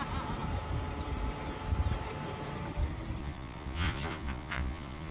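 Tow truck engine running with a steady low rumble, with a few sharp metallic clanks about four seconds in.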